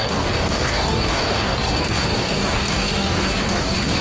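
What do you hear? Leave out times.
Motorcycle engine running at speed under heavy wind rush on the microphone, at a steady loudness throughout.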